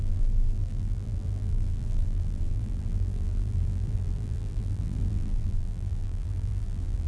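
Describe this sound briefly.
Outdoor field ambience: a steady low rumble.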